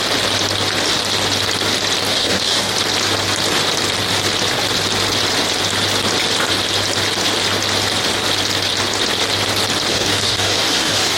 Pl. de la Gare, Houdain, France - Houdain - Pluie
Houdain (Pas-de-Calais)
Premières pluies d'automne.
sur le toit de la terrasse (surface plastique/plexiglass)
ZOOM F3 + Neumann KM 184